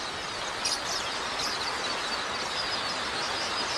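A dense, steady chorus of many small birds chirping and chattering together, as from a large flock.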